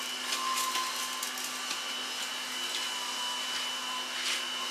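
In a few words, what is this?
machine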